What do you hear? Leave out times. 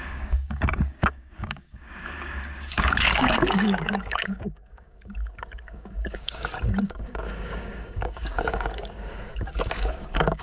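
Shallow seawater sloshing and gurgling around a camera held by a snorkeler as it goes under and back up.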